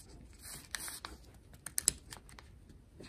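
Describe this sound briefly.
Thin kami origami paper rustling and crinkling as hands fold and crease it, in irregular bursts with sharp crackles.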